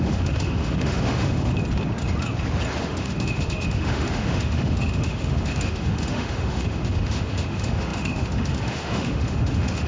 Lisbon, Belém district, at the shore of Tejo - four cables cycle
four cables dancing in the wind and hitting flag poles they are attached to. very strong wind.
Lisbon, Portugal, 27 September